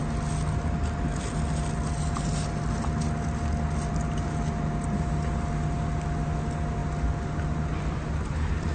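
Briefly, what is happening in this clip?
City street traffic: vehicle engines running in a steady low hum.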